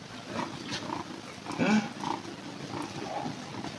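Young kitten giving one short meow a little before halfway through, while it reaches hungrily for a feeding bottle, with faint small handling sounds around it.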